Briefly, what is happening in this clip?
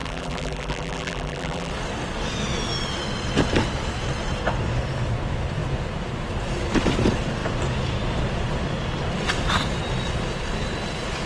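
Riding noise picked up by a bicycle-mounted action camera on a wet road.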